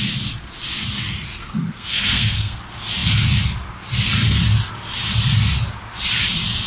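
Paint roller on an extension pole rolling a primer-and-white-paint mix onto a drywall ceiling: a rhythmic swishing, about one stroke a second, back and forth.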